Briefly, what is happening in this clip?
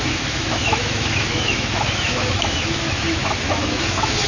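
Chickens clucking in short, scattered calls, with a couple of high bird chirps and a steady low hum underneath.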